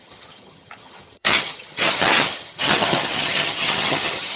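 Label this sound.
plastic bag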